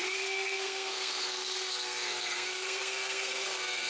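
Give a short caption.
Corded Ryobi jigsaw cutting through a cedar plank, its motor and blade running in spurts: a couple of short cuts.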